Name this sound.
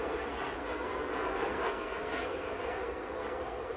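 jet airliner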